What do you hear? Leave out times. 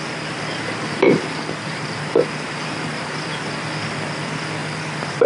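Badminton racquets hitting a shuttlecock: five sharp, irregularly spaced thwacks of a rally, with a fainter tap between the last two, over a faint steady hum of an old film soundtrack.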